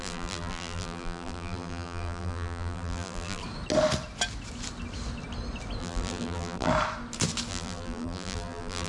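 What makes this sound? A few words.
knife impact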